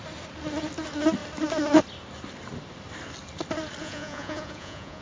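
Flying insect buzzing with a wavering pitch for about two seconds, cutting off suddenly; a fainter buzz returns briefly a little later.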